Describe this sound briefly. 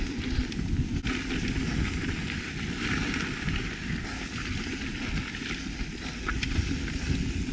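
Mountain bike riding along a dirt singletrack trail, heard from a camera mounted on the bike: a steady rumble of tyres on dirt and the bike rattling over the ground.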